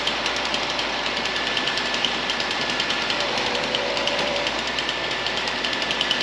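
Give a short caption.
Diesel engine of a lorry-mounted crane running steadily at a constant speed with a rapid clatter, driving the crane's hydraulics.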